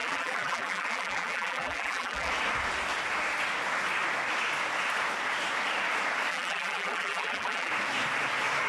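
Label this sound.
applause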